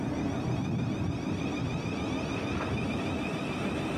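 Electric multiple-unit train running through the station: a steady rumble with a high whine over it, and a faint knock about three seconds in.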